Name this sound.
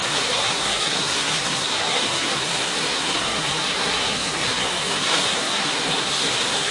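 river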